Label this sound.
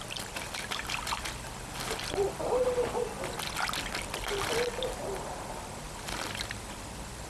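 bird bathing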